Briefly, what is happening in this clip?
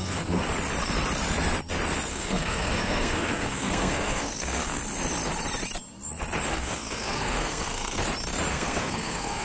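Homemade key cutting machine's small 12-volt DC motor driving a cutting wheel through a brass key blank: a loud grinding with a high, wavering whine as the key is fed along.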